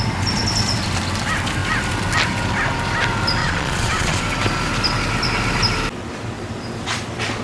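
Birds calling repeatedly in short high chirps, with a run of harsher lower calls, over a low steady rumble. The rumble drops away suddenly about six seconds in.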